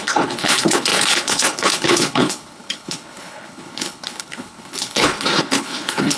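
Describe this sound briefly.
Packing tape being torn and peeled by hand off a cardboard box: runs of irregular crackling rips with short pauses between them.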